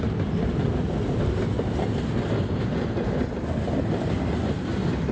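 Double-stack container well cars of a freight train rolling past at speed: a steady rumble of steel wheels on the rails.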